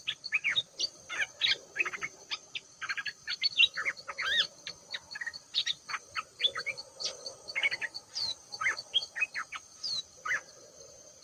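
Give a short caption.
Songbird chirping and trilling in quick, busy phrases, from a caged decoy bird and birds around it, over a steady high-pitched insect drone.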